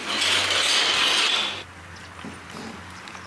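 Loose plastic Lego bricks clattering and rattling as a child's hands churn through a big bin of them, lasting about a second and a half before it stops and only a low steady hum is left.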